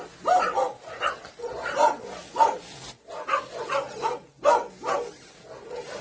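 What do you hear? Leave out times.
A dog barking in many short, repeated calls.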